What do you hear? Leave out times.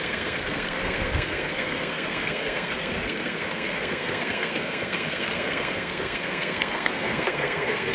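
Steady rushing noise of running water, even and unbroken.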